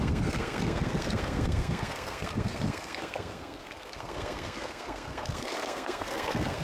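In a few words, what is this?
wind and waves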